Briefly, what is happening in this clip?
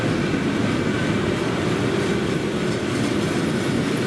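A train rolling past on the rails, its wagons rumbling steadily for the whole stretch, with thin high squeal tones from the wheels above the rumble.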